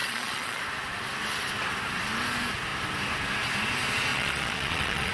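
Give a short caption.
A pack of racing snowmobiles running hard around a snocross track. Several engines overlap, their notes rising and falling again and again as the riders throttle over the jumps.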